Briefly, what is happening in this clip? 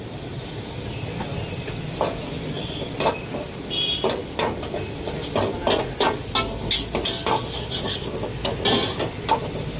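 A ladle clanks and scrapes against woks in irregular strokes, over the steady rush of high-flame gas burners and the sizzle of frying.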